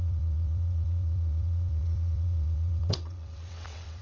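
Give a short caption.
80 Hz sine test tone played through a Harbinger VRS18 subwoofer, a steady low hum with faint overtones.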